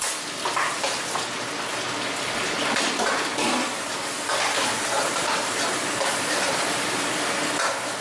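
Minced garlic sizzling in hot melted butter in a frying pan, just added, the start of sautéing it golden. A metal utensil stirs and scrapes it, with irregular clinks against the pan over the steady hiss.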